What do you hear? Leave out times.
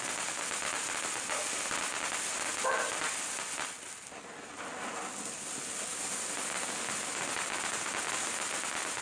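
Hand-held firework fountain (a Wizards Wand) burning with a steady crackling hiss of sparks.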